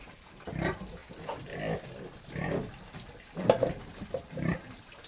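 Young pig grunting as it eats meal from a trough: short grunts about once a second.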